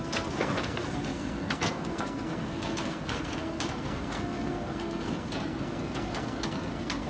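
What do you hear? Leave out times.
Diesel engines of a JCB 3DX backhoe loader and farm tractors running steadily.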